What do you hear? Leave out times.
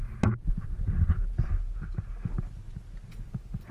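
Water sloshing and splashing against a small skiff's hull, over a low rumble, with several sharp knocks.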